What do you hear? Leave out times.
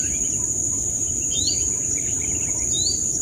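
Rural outdoor ambience: a steady high-pitched insect drone.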